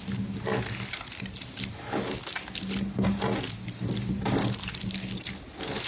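Green slime with orange gel beads mixed in, squeezed and kneaded by hand: irregular wet squishes and small sticky clicks, the loudest about half a second in and again a little past the middle.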